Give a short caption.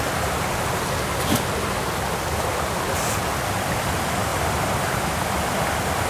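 Steady rushing of flowing water, with a few faint ticks here and there.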